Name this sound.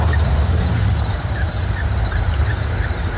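insect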